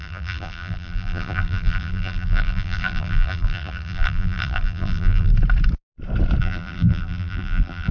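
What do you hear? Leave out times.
Underwater sound picked up by an action camera in its waterproof housing: a muffled low rumble with a faint steady high hum, and scattered clicks and knocks throughout.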